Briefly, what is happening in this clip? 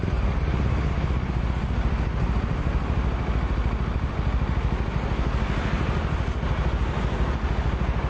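Motorcycle engine running amid road traffic, heard from on the bike itself: a steady, loud mix of engine and traffic noise.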